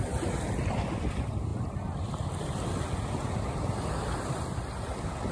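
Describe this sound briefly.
Small waves washing onto a sandy beach, with wind buffeting the microphone in a steady low rumble.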